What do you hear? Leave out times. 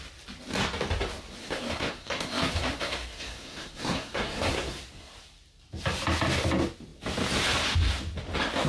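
Bubble wrap and plastic wrapping rustling and crinkling as they are pulled off a box by hand.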